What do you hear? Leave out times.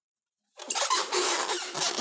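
Hands squeezing and rubbing inflated latex balloons, the rubber squeaking and creaking in long, dense stretches. The sound breaks off abruptly into silence several times.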